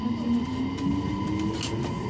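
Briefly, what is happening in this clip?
Mitsubishi IGBT VVVF inverter of a JR Series 733-3000 electric train whining as the train accelerates from a stop, the whine rising in pitch in two successive sweeps over the rumble of the running gear.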